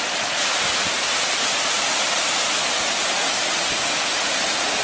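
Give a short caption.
Steady rush of ocean surf breaking on the beach.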